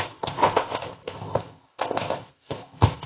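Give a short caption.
Carrot being pushed back and forth across a plastic mandoline slicer's julienne blade.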